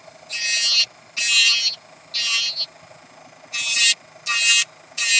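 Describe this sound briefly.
Kupa Manipro electric nail drill (e-file) filing an acrylic nail.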